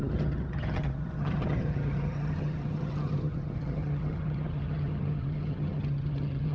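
Honda Winner X motorcycle engine running at a steady riding speed, a continuous low drone mixed with wind and road noise.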